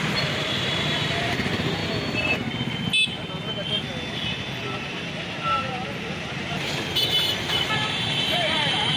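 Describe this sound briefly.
Busy town street traffic: motorbikes and other vehicles running past with horns tooting now and then, mixed with voices of people nearby.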